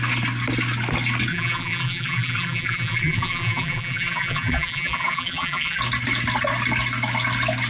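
A metal spoon scooping in a plastic cup of water: a few faint clicks of the spoon against the cup and small drips of water, over a low steady hum.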